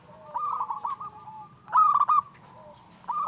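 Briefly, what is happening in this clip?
Zebra dove (perkutut) cooing.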